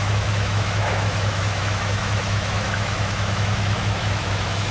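Shallow stream water rushing over rocks, a steady even hiss, over a steady low hum.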